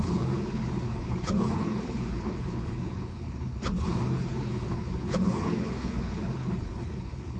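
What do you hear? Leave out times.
Pickup truck engine running through a newly fitted aftermarket open-filter air intake, revved in several short blips over idle so the intake sound can be heard. The intake noise is loud, audible far off.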